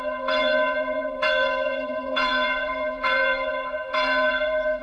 hoscheid, church, bells
Outside the church of Hoscheid nearby the bell tower. The noon bells on a warm but windy summer day.
Hoscheid, Kirche, Glocken
Außerhalb der Kirche von Hoscheid nahe beim Glockenturm. Die Mittagsglocke an einem warmen aber windigen Sommertag.
Hoscheid, église, cloches
Dehors, à proximité du clocher de l’église de Hoscheid. Le carillon de midi, un soir d’été chaud mais venteux.
Project - Klangraum Our - topographic field recordings, sound objects and social ambiences